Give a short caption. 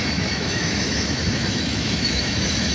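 Freight cars of a Union Pacific manifest train rolling past.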